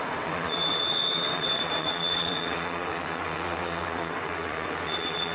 Soundscapes > Urban
A truck unloading some miscellaneous supplies for painters, a few things clatter and clang on the ground occasionally.